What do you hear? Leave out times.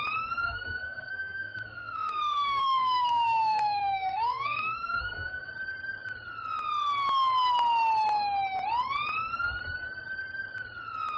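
Emergency vehicle siren wailing in a slow, even cycle.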